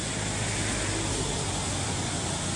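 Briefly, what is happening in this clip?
Motor vehicle passing on the road.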